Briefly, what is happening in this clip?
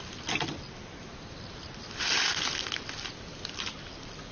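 Bamboo pieces of a hand-made bird trap clicking and knocking as they are handled, a dozen or so separate sharp taps.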